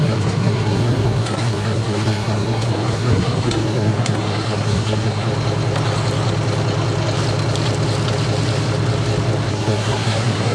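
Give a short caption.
Fishing boat's engine running steadily underway, with a hiss of wind and water and a few faint clicks.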